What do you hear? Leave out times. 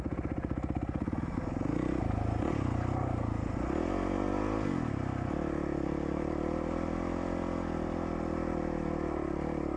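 450 cc four-stroke single-cylinder dirt bike engine running on the move.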